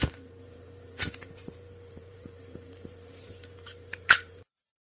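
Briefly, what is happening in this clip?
A few sharp clinks, the first and last the loudest.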